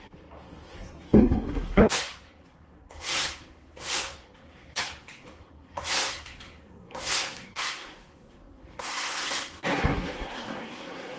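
A push broom sweeping a rubber gym floor in a series of short scraping strokes, about one a second. A heavy wooden plyo box thuds down on the rubber mats twice about one and a half seconds in, and once more near the end.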